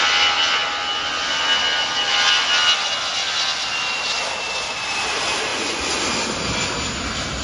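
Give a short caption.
Juneyao Airlines narrowbody jet airliner on its takeoff roll, engines at takeoff thrust.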